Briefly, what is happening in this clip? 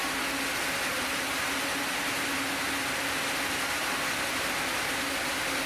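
Ring spinning frames running: a steady, loud machine drone with a low hum and an even hiss.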